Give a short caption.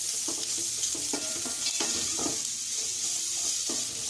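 Chopped beef tripe (matumbo) sizzling as it dry-fries in a pot. A wooden spoon stirs it, scraping and knocking against the pot in irregular strokes.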